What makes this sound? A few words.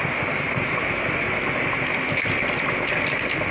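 pouring water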